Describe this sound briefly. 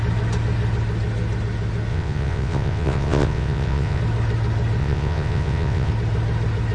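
Bugatti Veyron Grand Sport's quad-turbocharged W16 engine idling steadily with a deep, even hum. A couple of faint clicks come over it.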